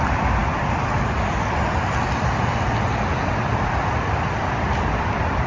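Steady outdoor background noise with a low rumble, like distant road traffic, unchanging throughout.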